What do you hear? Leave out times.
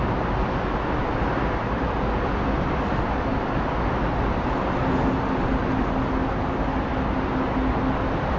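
Boeing 747-400 freighter landing: steady jet-engine noise.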